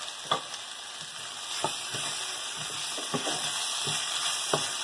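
Soya chunks and onion-tomato masala sizzling in a stainless steel pan, stirred with a wooden spatula that knocks against the pan every second or so.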